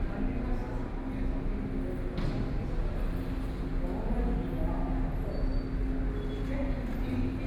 From the platform, Out of the station, Zoom H4n+ Soundman OKM II
Miaoli County, Taiwan